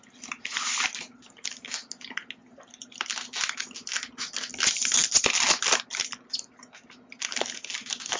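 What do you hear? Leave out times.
Close-miked chewing and crunching of candy and biscuits, many small sharp crunches and mouth clicks.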